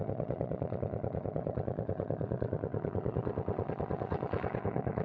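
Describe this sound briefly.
Old Petter diesel engine running steadily under load, driving a tubewell pump by a flat belt, with a fast, even firing beat.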